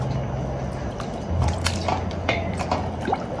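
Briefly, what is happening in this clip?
Water sloshing and dripping in an aluminium basin as hands rub and turn whole plucked chickens, with wet squelches from the carcasses in irregular short splashes. A low steady hum sits underneath, cutting in and out.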